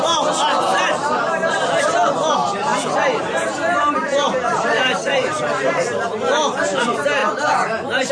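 Several men's voices talking and calling out over one another in a room. The murmur is steady and overlapping, and a held recited note ends just at the start.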